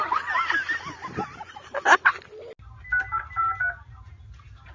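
Children shouting and shrieking, with one loud yelp about two seconds in. An abrupt cut then gives a quick run of touch-tone phone keypad beeps over a low hum.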